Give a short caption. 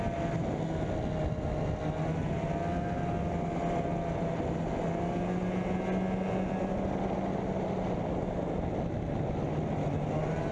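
Arctic Cat Jag 440 snowmobile's two-stroke engine running steadily under way, its pitch rising and falling a little several times with the throttle.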